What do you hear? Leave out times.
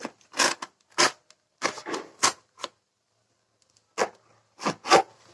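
A small knife slitting and scraping through packing tape on a cardboard parcel: a run of short, sharp rips and scrapes at uneven intervals.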